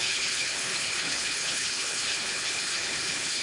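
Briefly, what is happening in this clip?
Dental suction hissing steadily during a laser gingivectomy.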